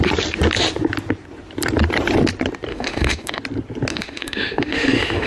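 Handling noise from a handheld camera being moved and repositioned: a run of irregular clicks, knocks and rustles.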